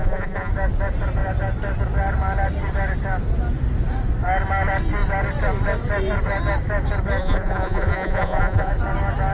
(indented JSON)
{
  "title": "Empress Market, Karachi, Pakistan - Walkthrough of Empress Market",
  "date": "2015-10-13 18:23:00",
  "description": "Circular walk through of Empress Market as part of a tour. Recording starts from the middle and ends in the street outside.\nRecorded using OKM Binaurals",
  "latitude": "24.86",
  "longitude": "67.03",
  "altitude": "14",
  "timezone": "Asia/Karachi"
}